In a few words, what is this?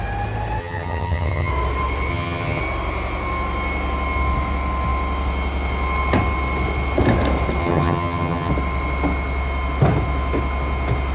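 garbage truck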